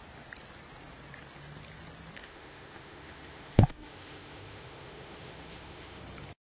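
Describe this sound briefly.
Rain pattering on a river and on wet fallen leaves, an even hiss with scattered ticks of single drops.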